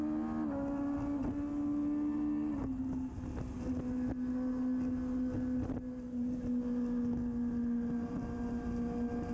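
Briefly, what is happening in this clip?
Sport motorcycle engine under way, heard from the rider's seat.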